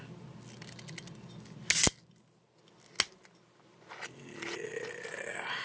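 Twist-off cap of a glass malt liquor bottle cracked open: a short, sharp hiss of escaping carbonation about two seconds in, followed a second later by a single sharp click of the metal cap.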